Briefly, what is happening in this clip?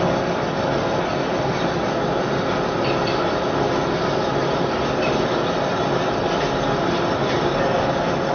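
A gear hobbing machine running steadily as its hob cuts teeth into a green plastic helical gear blank: an even mechanical drone carrying several steady humming tones.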